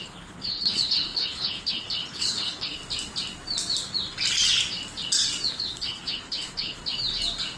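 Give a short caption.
Pet budgerigars chirping in rapid runs of quick repeated high notes, with sharper single calls mixed in. The chirping comes in two long bouts with a sparser stretch between them.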